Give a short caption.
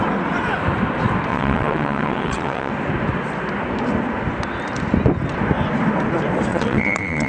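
Rugby referee's whistle.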